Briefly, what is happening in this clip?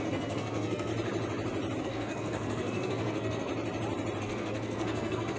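A small engine on an outrigger fishing boat runs steadily with a rapid, even beat, unchanging in pitch and loudness.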